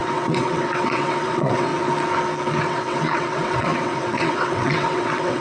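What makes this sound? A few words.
footsteps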